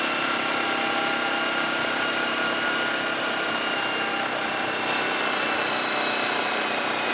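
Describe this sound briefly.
ATV engine running steadily while riding along a gravel trail, its pitch drifting slowly up and down with speed.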